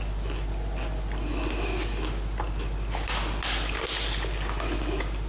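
Chewing cheese crackers, with the paper snack bag crinkling sharply as it is handled about three to four seconds in, over a steady low hum.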